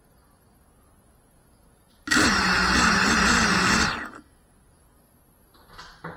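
FPV quadcopter's brushless motors spinning up while it sits on the floor, a loud whine wavering in pitch, stopping after about two seconds. Two faint knocks near the end.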